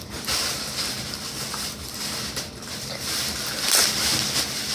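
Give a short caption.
Light rustling and crinkling of a candy wrapper being handled.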